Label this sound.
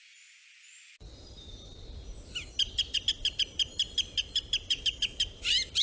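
cisticola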